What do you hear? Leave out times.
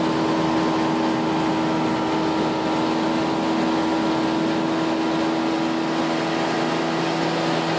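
Cabin noise of a Jora ultralight aircraft in flight: engine and propeller making a steady, loud drone with several held pitches over a rush of air.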